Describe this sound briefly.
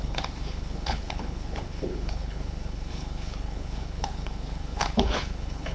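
Steady low hum with scattered soft, brief clicks from a computer mouse as web pages are opened.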